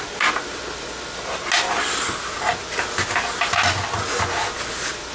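Scattered short clicks and light knocks, a few at a time, the loudest about three and a half seconds in with a dull thud under it, over a low background hiss.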